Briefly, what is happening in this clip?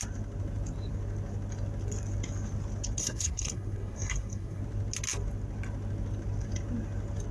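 Scattered small clicks and crinkles of the plastic wrap on an L.O.L. Surprise Fluffy Pets ball being picked at and peeled by hand.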